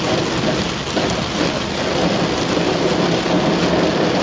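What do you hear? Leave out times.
Steady rain falling outside a window: an even, unbroken hiss with no pauses.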